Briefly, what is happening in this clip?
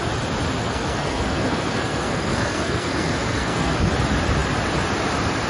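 River rapids rushing over rocks: a steady, even noise of fast whitewater.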